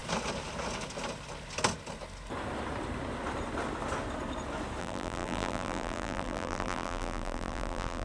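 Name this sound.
bulldozer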